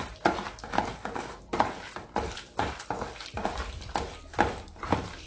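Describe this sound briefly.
Hands kneading and turning diced raw chicken breast with dry seasoning in a plastic tub.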